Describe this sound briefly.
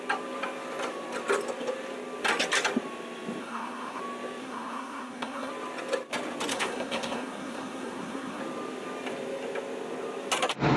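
Hitachi hydraulic excavator at work digging mud: a steady engine and hydraulic hum with a held whine, broken by scattered knocks and clanks of the bucket and arm.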